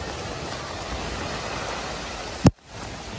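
Water splashing and rushing as a car drives through a flooded ford, pushing a bow wave. About two and a half seconds in comes a sharp click, followed by a brief drop in level.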